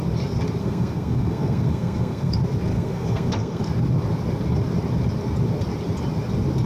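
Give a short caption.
Cabin noise of an Airbus A330-300 on final approach, heard from a window seat over the wing: a steady low rumble of its Rolls-Royce Trent 700 engines and the airflow around the aircraft.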